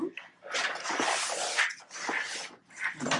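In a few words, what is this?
zipper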